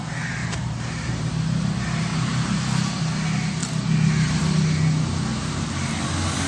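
Steady low background hum, with a few faint light taps; the sound cuts off suddenly near the end.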